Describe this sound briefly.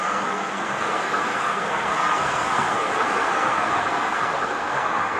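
Jet engines of a Boeing KC-767 tanker running as it rolls along the ground.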